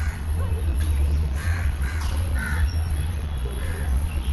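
Crows cawing in a scattered series of short caws.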